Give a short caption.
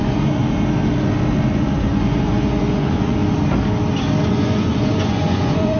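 ASV RT-40 compact track loader's diesel engine running steadily under load, heard from inside the operator's cab. A steady tone sits on top of the engine noise while the loader tracks over sand, grading the driveway.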